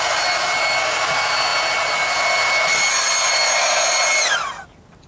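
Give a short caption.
Small 110-volt electric air inflator pump running steadily with a high whine, blowing air into a waterbed's sponge chamber to inflate it before filling.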